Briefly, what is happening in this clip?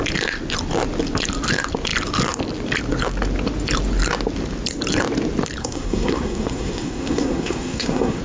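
Close-miked eating of spicy marinated raw crab: crunching through soft crab shell and wet chewing, with many quick, irregular crackles.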